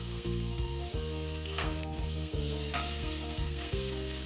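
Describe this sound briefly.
Chopped onion sizzling in hot oil with garlic and ginger in a nonstick frying pan, with a plastic spatula stirring and scraping across the pan.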